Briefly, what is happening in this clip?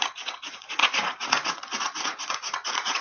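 Scissors cutting paper.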